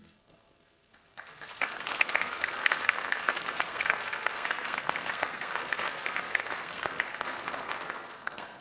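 Audience applauding, the clapping starting about one and a half seconds in and dying away near the end.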